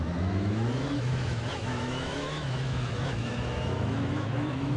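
Police motorcycle engine revving up and easing off over and over, its pitch climbing in a series of short rises as the throttle is worked through tight corners.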